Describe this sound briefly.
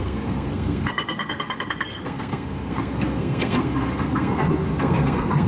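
Heavy diesel machinery running steadily at a truck-loading site.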